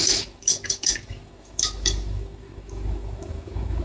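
Painting tools being handled: a short, faint scratchy swish, then four light clicks over the next two seconds.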